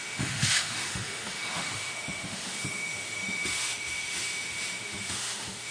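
Shop vacuum running steadily with a high whine, its hose drawing loose scraped flakes and dirt out of a wooden boat's hull, with a few brief rattles and knocks as debris is sucked up and the nozzle works along the wood.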